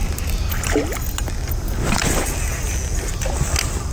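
Handling noise on a kayak on flowing water: a few sharp knocks and a louder thump about two seconds in, over a steady low rumble.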